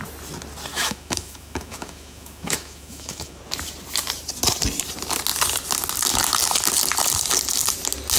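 Foil wrapper of a baseball card pack being torn open and crinkled by hand. It starts with a few light clicks and rustles, then turns into dense crackling from about halfway through, loudest near the end.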